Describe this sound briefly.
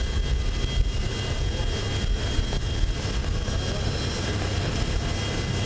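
Jet aircraft turbine running on the ground, a steady rumble with high, steady whining tones over it.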